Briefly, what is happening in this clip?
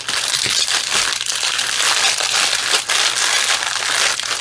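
Clear plastic bag crinkling as a roll of small bagged diamond-painting drills is picked up and turned over in the hands.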